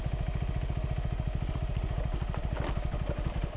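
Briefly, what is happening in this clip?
KTM 390 Adventure's single-cylinder engine running steadily with a fast, even pulse.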